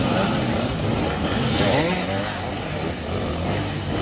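Several dirt bike engines running and revving at once, their pitch blipping up and down around the middle.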